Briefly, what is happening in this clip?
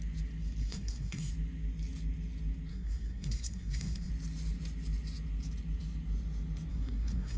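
Sheet of paper being folded and creased by hand: scattered short crinkles and clicks of the paper over a steady low hum.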